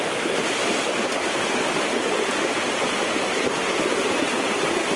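Heavy rain and running floodwater making a steady, loud rushing hiss.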